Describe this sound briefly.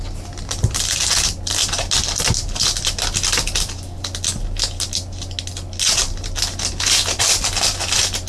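Foil trading-card packs and their wrapping crinkled and torn open by hand, with scattered clicks and taps from handling the box and packs.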